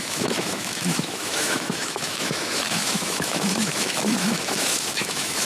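Goats and a heifer moving about on grass: soft steps and scattered light clicks, with a few faint low grunts in the middle and a call starting to rise right at the end.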